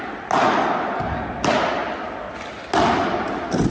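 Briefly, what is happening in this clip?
Padel rally.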